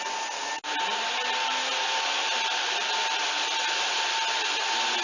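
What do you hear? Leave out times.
Fans of a two-fan corn dryer running: a steady rush of air with a constant high whine.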